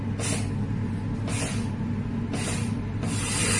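ATI 5D thermal aerosol generator hissing as pressurised gas carries aerosol out of its output port, over a steady low hum. The hiss comes in short spurts about once a second, then runs continuously and louder near the end.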